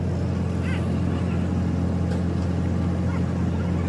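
An engine idling steadily: an even low drone that does not change.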